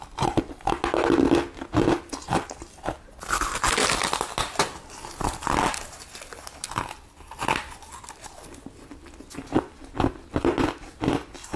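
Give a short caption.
Frozen crushed ice being bitten and chewed close to a clip-on microphone, a dense run of crisp crunches.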